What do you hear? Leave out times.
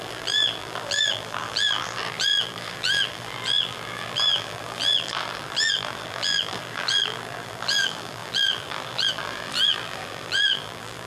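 A Persian kitten, two to three weeks old, mewing over and over.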